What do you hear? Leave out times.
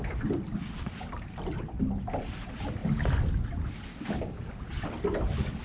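Wind buffeting the microphone over water lapping against a small fishing boat, with scattered light knocks from the boat.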